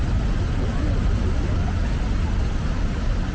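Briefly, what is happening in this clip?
Street traffic with a city bus passing close by.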